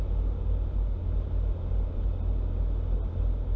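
RAM pickup truck driving at highway speed, heard from inside the cab: a steady, loud low rumble of road and engine noise.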